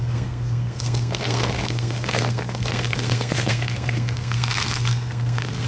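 Plastic bag crinkling and rustling as it is picked up and handled, starting about a second in, with one sharper crack a little past the middle.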